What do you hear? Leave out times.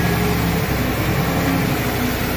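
Semi truck's diesel engine running at low revs while the rig reverses a trailer, heard from the cab with the driver's window open. The engine note wavers up and down a little with the throttle.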